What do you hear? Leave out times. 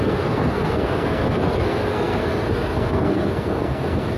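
Quarry rock blast collapsing: a dense, steady rumble of broken rock sliding and falling down the blasted face, with wind on the microphone.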